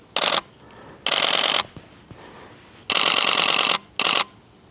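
Canon DSLR shutter firing in rapid continuous bursts: six bursts of fast clicking, the longest about a second near the middle. The camera is in high-speed continuous drive, catching the model as she moves.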